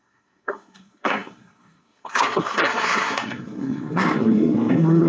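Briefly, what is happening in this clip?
Styrofoam takeout clamshell being shifted and pressed on the table. A few light clicks come first.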